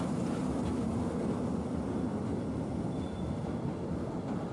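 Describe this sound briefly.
A train running past on the rails, a continuous rumble of wheels with clickety-clack and a few brief faint wheel squeals.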